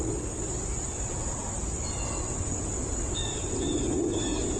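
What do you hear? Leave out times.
Steady high-pitched insect chorus over uneven low rumbling noise.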